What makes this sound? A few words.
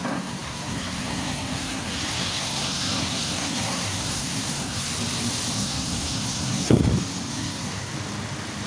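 excavator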